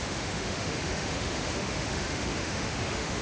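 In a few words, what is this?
creek rapids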